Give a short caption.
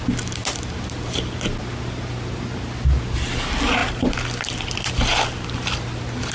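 Green slime full of finely ground crunchy beads being poked, squeezed and stretched by hand, giving irregular crackles, pops and clicks in scattered clusters.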